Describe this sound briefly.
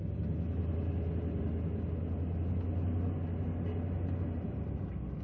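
Chevrolet Silverado pickup's engine and tyre rumble heard from inside the cab while driving slowly.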